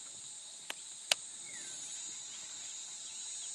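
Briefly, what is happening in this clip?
Steady high-pitched insect drone in the dry grassland, with a few sharp clicks and knocks scattered through it.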